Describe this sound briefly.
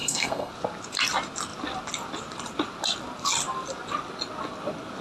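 Close-up sounds of a person chewing and biting into cooked chicken feet.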